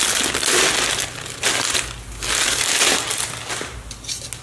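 Clear plastic bag crinkling in several bursts as a speaker grille is unwrapped from it, followed by a few light clicks near the end.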